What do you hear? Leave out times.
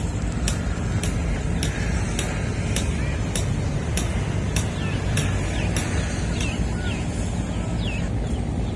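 Outdoor riverbank ambience: a steady low rumble, with small birds chirping now and then.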